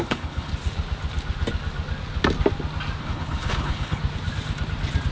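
Wooden sticks and poles knocking and clicking as they are handled, a handful of sharp knocks spread over the few seconds, over a steady low rumble.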